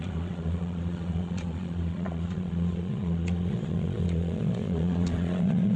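A steady low rumble, with a few faint sharp clicks from a spoon working at sprouted-coconut pulp on a plastic plate.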